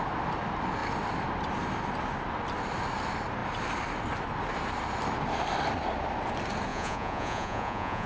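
Steady roadway traffic noise, an even rush with a low rumble under it.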